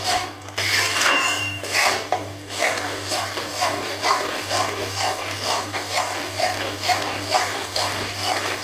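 Metal ladle scraping and stirring a thick flour paste around an aluminium kadhai, in regular strokes about two a second, over a steady low hum.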